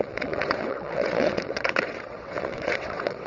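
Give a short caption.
Kayak paddle strokes splashing and sloshing through choppy lake water, with wind rushing over the phone's microphone.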